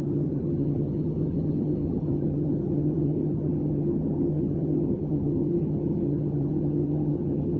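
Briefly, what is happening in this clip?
Steady cabin noise of a jet airliner in flight, the engines and rushing airflow heard from a window seat as a deep, even rumble that does not change.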